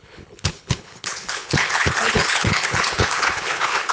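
Audience applause: a few scattered claps at first, building about a second in to steady clapping from the hall.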